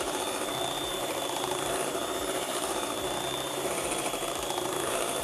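Handheld electric mixer running steadily, its beaters whisking thick blended-bean batter in a glass bowl to beat air into it. A steady high whine sits over the motor noise.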